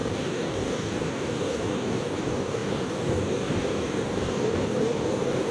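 Large waterfall's steady rush of falling water, a constant roar heaviest in the low range.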